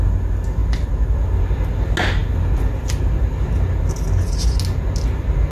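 Paper stationery being handled on a desk: one sharp click about halfway through, then a scattering of faint ticks, over a low steady hum.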